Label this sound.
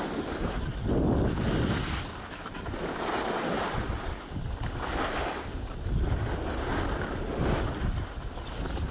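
skis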